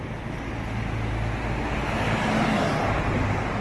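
Street traffic, with a car passing close by. Its engine and tyre noise swells to a peak about two and a half seconds in, then fades.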